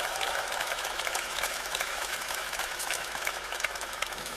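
Audience applauding, faint, with the clapping fading away toward the end.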